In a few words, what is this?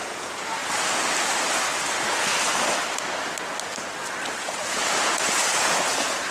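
waves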